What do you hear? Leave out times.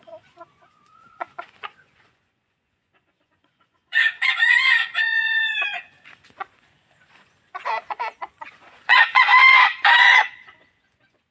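Gamecock roosters crowing.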